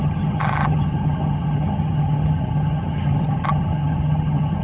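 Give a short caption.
Steady low rumble of engines.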